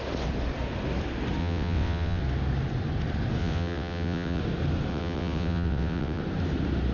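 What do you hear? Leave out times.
Wind rushing over the action camera's microphone while riding an automatic scooter, with the engine and road noise underneath as a steady low rumble.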